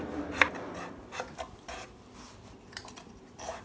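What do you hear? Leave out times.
Steel valve tappet cups clinking and rubbing as they are dropped by hand into their bores in a K9K 1.5 dCi cylinder head, with scattered sharp metallic clicks.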